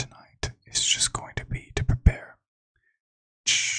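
A man whispering softly close to the microphone, with small sharp mouth clicks between the words. The whispering stops about two and a half seconds in, and a short breathy rush comes near the end.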